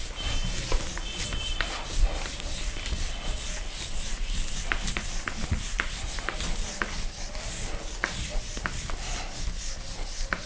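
Handheld whiteboard duster wiping across a whiteboard in repeated rubbing strokes, with scattered light taps and a few short squeaks in the first two seconds.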